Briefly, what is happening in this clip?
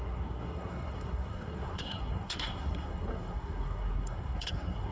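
Spoons clinking and scraping against bowls and dishes during a meal: scattered sharp clinks over a steady low rumble.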